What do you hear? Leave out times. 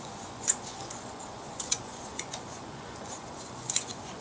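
Wrench and screwdriver clicking against a valve rocker arm's adjusting screw and jam nut while a valve's clearance is being re-set.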